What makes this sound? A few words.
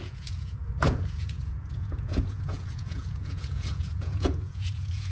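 plastic clip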